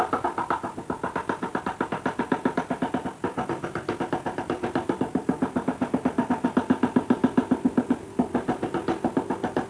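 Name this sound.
hammer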